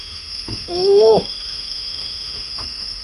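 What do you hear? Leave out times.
Night insect chorus: a steady, high, fast-pulsing trill.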